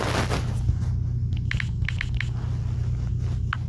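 Short, sharp clicks of typing on a keyboard: a quick run of about six keystrokes a little under two seconds in, then a single click near the end, over a steady low hum.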